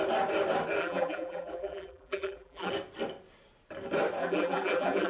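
Hand file rasping back and forth over the steel rack teeth of a Central Machinery 1-ton arbor press ram held in a vise, deburring and flattening the spot where two teeth were ground off. Fast strokes in two runs, with a pause of about a second midway.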